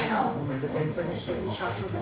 guests talking with the manager of the pub about train connections
the city, the country & me: october 17, 2010
Niederheimbach, Deutschland